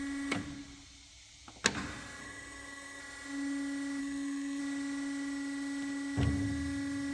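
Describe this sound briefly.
Bomar automatic metal-cutting bandsaw being switched on at its control panel: a few clicks and knocks of the key switch and controls.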